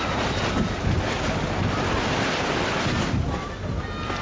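Wind buffeting the microphone in a snowstorm: a steady, loud rushing noise. Faint distant voices call out near the start and again about four seconds in.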